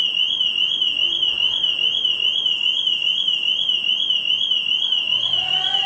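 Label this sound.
car alarm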